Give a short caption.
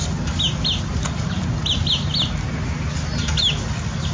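Short high chirps, each sliding down in pitch, heard singly and in quick runs of two or three, over a steady low hum.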